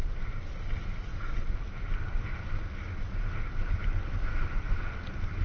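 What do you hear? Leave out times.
Wind rumbling on the microphone of a helmet-mounted camera on a mountain bike moving down a dirt trail.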